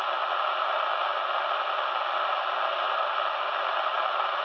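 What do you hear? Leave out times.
Midland 203 CB radio hissing steadily through its loudspeaker: the receiver's own noise with the antenna disconnected and the squelch turned off.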